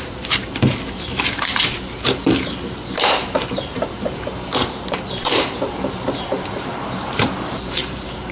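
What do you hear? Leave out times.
Clear glitter slime with sprinkles being pressed and squeezed by hand, giving irregular sharp, wet clicks and pops.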